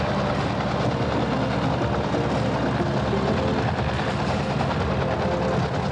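Helicopter rotor chopping steadily.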